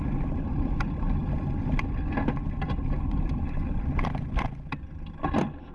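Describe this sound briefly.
Bicycle ride heard through an action-camera microphone: a steady low rumble of wind on the microphone and tyres rolling on a paved path, with a few sharp knocks from bumps.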